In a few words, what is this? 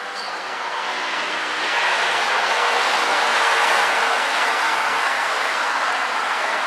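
vehicle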